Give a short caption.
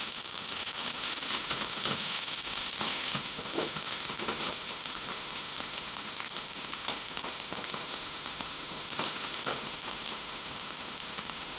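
Butter-fried French toast (bread soaked in coffee and egg) sizzling in a pan, with fine crackles and pops and now and then soft knocks of metal tongs pressing and turning the slices. The sizzle grows gradually quieter.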